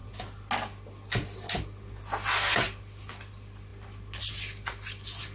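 Sheets of card being handled on a cutting mat: scattered light taps and paper rustles, the sharpest tap about halfway through and a few soft sliding rustles near the end.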